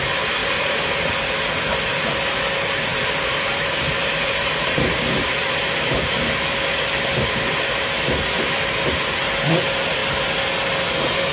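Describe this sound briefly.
Vacuum motor running steadily with a constant whine while a hose nozzle works over car floor carpet.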